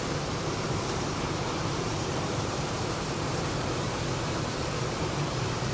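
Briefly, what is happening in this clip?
Steady rushing hum of kitchen ventilation running over a charcoal grill, unchanging throughout.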